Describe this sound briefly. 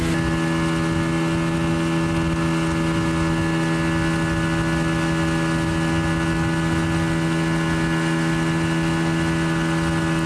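Motorboat engine running steadily while under way, a constant drone over a low rush of wind and water.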